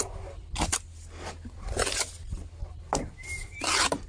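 Bricklayer's steel trowel scraping sticky mortar and knocking against building stone as a stone is bedded and its joint is trimmed: a run of short scrapes and taps, with one sharp click about two and a half seconds in.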